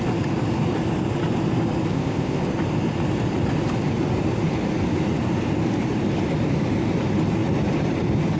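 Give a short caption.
Steady cabin noise inside a Boeing 777-200LR on final approach, from its GE90 engines and the airflow, heard from a window seat over the wing.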